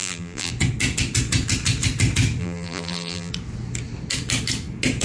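Two runs of rapid, sharp clicks, about six a second: one starts under half a second in, and a shorter run follows near the end.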